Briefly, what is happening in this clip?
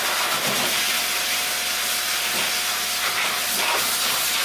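Pet blow dryer running, blowing a steady rushing hiss of air through its hose onto a wet dog's coat.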